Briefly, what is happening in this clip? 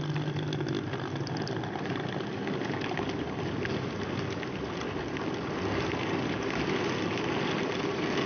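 Bachmann model 2-6-0 locomotive and goods wagons running on model railway track: a steady whirring rattle that grows louder.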